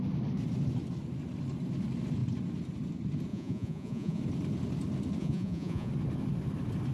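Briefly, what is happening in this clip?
Steady low rumble of a ride on a miniature railway train: the locomotive and carriages running along the track at an even pace.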